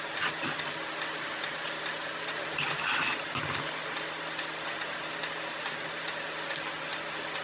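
Small clicks, taps and rustling from handling a small circuit board and a pen-style soldering iron during soldering, loudest for about a second just before the middle. Under them run faint, evenly spaced ticking and a steady low hum.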